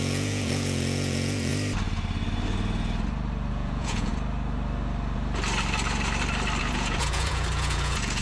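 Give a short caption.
Ditch Witch trencher's engine running steadily.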